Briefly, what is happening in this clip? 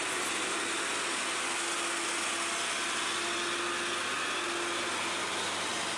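A heavily loaded cargo truck's diesel engine pulling hard up a steep hairpin climb, passing close by. A loud, steady engine noise with no change in pitch.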